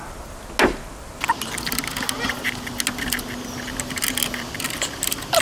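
Screwdrivers prising a motorhome's inner door card off the door: one loud sharp snap about half a second in, then scattered light clicks and taps as the card is worked free along its edge.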